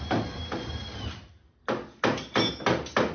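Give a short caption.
Hammer striking a car's damaged front quarter panel in panelbeating.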